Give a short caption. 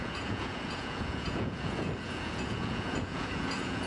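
Electric multiple-unit commuter train pulling away from a station and gathering speed, heard through an open cab door: the motors and the wheels on the rails grow steadily louder as it accelerates.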